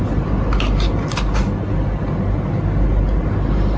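Plastic housings of a Godiag GT106 Plus OBD adapter and a GT327 scanner being handled and plugged together, giving a few light clicks and knocks about a second in, over a steady low background hum.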